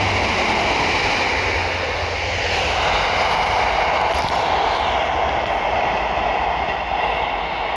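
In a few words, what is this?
train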